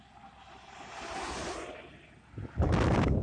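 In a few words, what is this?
car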